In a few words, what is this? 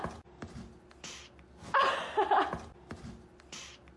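sound clip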